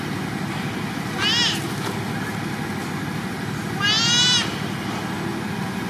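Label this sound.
monkey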